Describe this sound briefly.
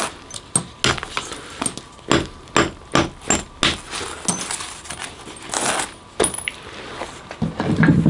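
Flint knapping.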